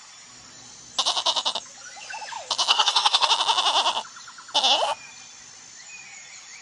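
A goat kid bleating three times in a quavering voice; the middle bleat is the longest.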